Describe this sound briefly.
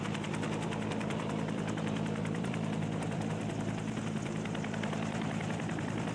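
AH-1S Cobra attack helicopter hovering low, its two-blade main rotor beating rapidly over the steady hum of its turbine.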